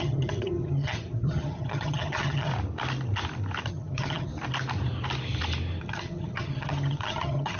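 Quick, irregular light clicks and clacks of hard plastic as a toy race-car launcher and track are handled, with one louder knock about one and a half seconds in, over a low hum.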